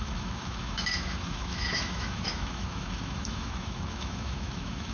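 Sauce sizzling steadily in a nonstick pan as a silicone spatula stirs it, with a few light clicks of utensils against the pan about one and two seconds in and again near the end.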